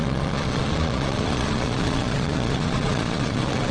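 Forklift engine idling steadily with a constant low hum.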